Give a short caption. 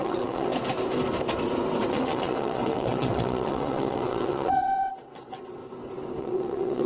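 7¼-inch gauge miniature locomotive running steadily along the track, with light clicking from the wheels on the rails.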